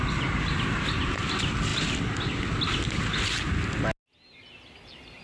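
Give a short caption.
Steady outdoor background noise with faint scattered clicks and rustles.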